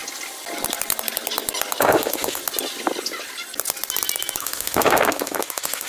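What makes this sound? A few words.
shovel on gravel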